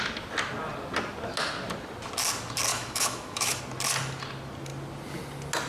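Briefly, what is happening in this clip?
Ratchet wrench clicking in runs of quick clicks with short pauses between, as fasteners on the engine cover and intake duct are undone.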